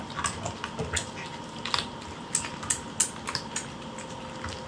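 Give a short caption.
Four kittens eating from bowls: soft, irregular smacking, lapping and chewing clicks, with a faint steady hum underneath.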